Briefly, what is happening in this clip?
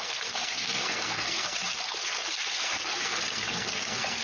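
Water running and trickling.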